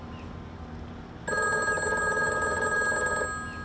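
A phone ringing: one bell-like trilling ring about two seconds long, starting about one and a half seconds in and fading out near the end.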